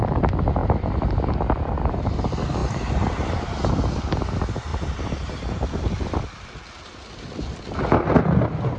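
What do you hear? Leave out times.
Heavy thunderstorm rain and wind rumbling on the microphone.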